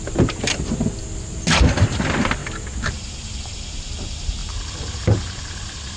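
Knocks and bumps on an aluminum jon boat as gear and the camera are handled: a few light knocks, a louder thump with a short clattering rattle about one and a half seconds in, and two more sharp knocks near the end.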